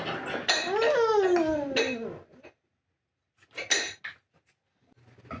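Plates and cutlery clattering at a meal table. About half a second in comes a long sliding sound that falls steadily in pitch. Then it is mostly quiet, with one more short clatter about three and a half seconds in and a low steady hum near the end.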